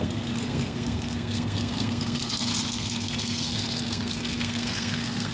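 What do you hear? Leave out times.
A LEGO train's small Power Functions electric motor running with a faint steady hum as the locomotive's plastic wheels rattle lightly along plastic LEGO track.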